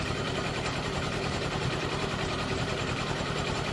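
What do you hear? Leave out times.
The engine of a 7¼-inch gauge miniature Class 47 locomotive idling steadily.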